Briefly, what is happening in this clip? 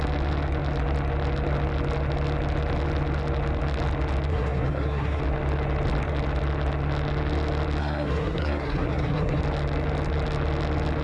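Arctic Cat ATV engine running under way.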